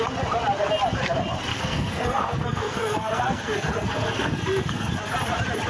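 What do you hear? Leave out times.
Armored police vehicles' engines running as a convoy moves past at close range, a steady low rumble under people's voices talking and calling.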